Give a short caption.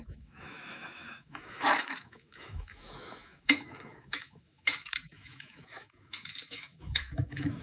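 Handling noise from a camera and its parts being picked up and set down: intermittent rustling, scraping and clicks.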